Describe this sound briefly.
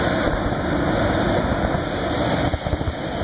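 Two jet-powered drag racing cars running their jet engines at the starting line, lighting the afterburners in their pre-run fire-up; a loud, dense noise that surges and drops back several times.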